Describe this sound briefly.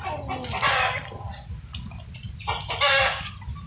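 A few short, pitched animal calls.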